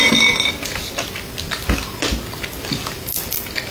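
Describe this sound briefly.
A person chewing roasted peanuts: faint, scattered crunches and clicks.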